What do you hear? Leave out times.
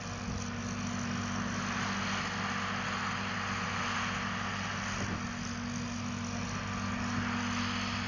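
1979 John Deere 4640 tractor's six-cylinder diesel engine running steadily as the tractor drives across a field.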